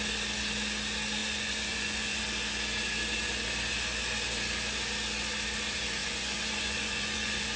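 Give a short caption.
Thermwood CNC router spindle machining a block, with a steady whine over continuous machine noise that does not change in level.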